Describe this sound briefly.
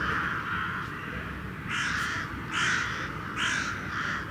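A large flock of corvids in flight, many birds calling at once in a dense, continuous chorus of overlapping short calls.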